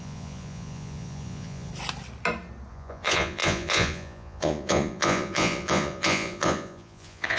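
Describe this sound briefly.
A hammer tapping on metal.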